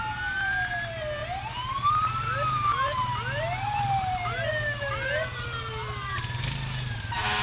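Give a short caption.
Fire truck sirens wailing as the trucks pass slowly, several rising-and-falling sweeps overlapping.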